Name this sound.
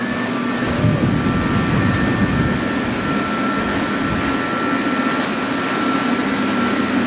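boat horn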